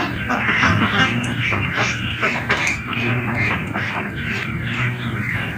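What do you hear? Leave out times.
A farmyard flock of chickens and ducks calling: a steady run of short, quick clucks and chatter.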